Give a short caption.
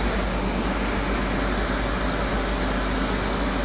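Fully automatic atta chakki flour mill plant running: a steady mechanical drone of electric motors and stone grinding mills, with a strong low hum and a few steady tones.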